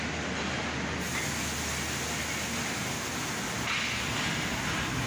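Pakistan Railways passenger train running, heard from an open coach doorway: a steady rumble of wheels on the track, with two short bursts of hiss near the end.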